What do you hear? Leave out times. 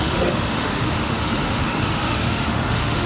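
Busy city street ambience: steady traffic noise and the chatter of passing pedestrians.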